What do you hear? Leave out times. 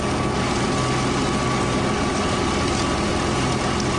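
Kubota M4-071D tractor's diesel engine running steadily while driving a Woods BW12 batwing rotary mower.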